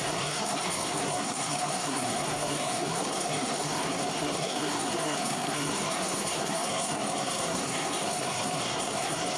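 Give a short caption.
Vibrating discharge bed of a grape-unloading trailer running: a steady, rapid mechanical rattle with a constant hum under it, shaking whole grape bunches off the stainless-steel bed into a hopper.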